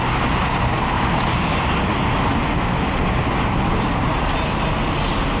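Steady outdoor rushing noise of wind and road traffic, with no distinct events.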